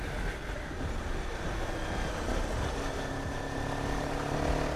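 Honda CBR250R's single-cylinder engine running steadily at riding speed, heard under heavy wind and road noise on the rider's microphone.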